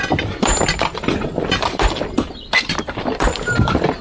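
Rocks clacking and knocking against one another as stones are set in a dry-stacked stone retaining wall: about a dozen sharp, irregular knocks, a few with a short ring.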